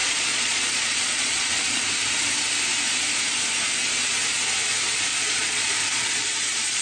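Steady hiss of an FDY yarn spinning and drawing machine running, with a low hum underneath.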